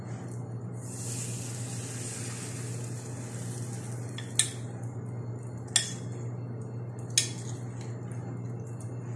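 Cabbage-and-egg batter sizzling in hot oil as a spoonful drops into the pan, then a metal spoon clinking against a glass bowl three times, about a second and a half apart, over a steady low hum.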